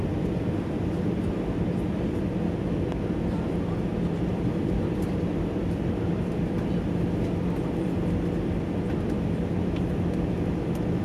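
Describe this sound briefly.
Airbus A320 cabin noise on approach, heard from a seat beside the wing-mounted engine: steady engine drone and rushing airflow with a constant low hum.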